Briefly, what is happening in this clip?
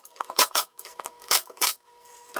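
Pine boards knocking, clattering and sliding against each other as slats are set in place on a wooden pallet, in irregular sharp knocks with pauses.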